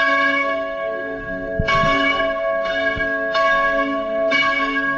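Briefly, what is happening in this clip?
Church bells ringing.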